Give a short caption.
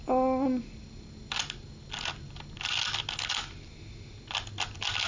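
Original Rubik's brand 3x3 cube being turned quickly by hand, its plastic layers clicking in fast runs of turns with short pauses between; the cube has just been lubricated with Stardust lube.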